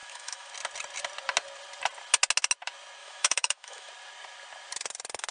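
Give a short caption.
A thin metal blade scraping and clicking in the joint between pallet-wood slats, with the wooden box knocking as it is handled.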